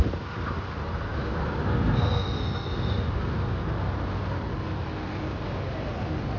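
Busy street ambience: a steady low rumble of crowd and motorbike traffic, with a short high-pitched tone lasting about a second, some two seconds in.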